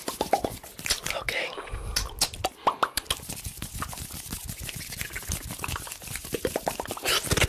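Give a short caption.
Fast, aggressive ASMR hand and mouth sounds made right at a foam-covered handheld recorder: rapid clicks, pops and whispery mouth noises mixed with hand rubbing and fluttering.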